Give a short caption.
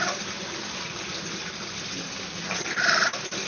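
Lory calling.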